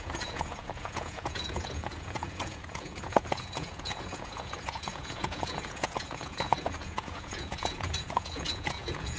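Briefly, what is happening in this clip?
Horse-drawn carriage on the move: a horse's hooves clip-clop steadily, with a low rumble underneath.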